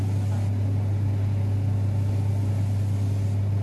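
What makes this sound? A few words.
finishing machine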